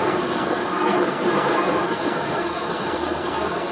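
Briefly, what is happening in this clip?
Gas welding torch (Donmet 132A micro) flame hissing steadily while welding a steel pipe joint.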